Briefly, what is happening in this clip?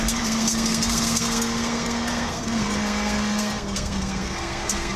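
Peugeot 106 rally car's engine at high revs, heard from inside the cabin over loud road and tyre noise. The engine note drops and climbs back several times.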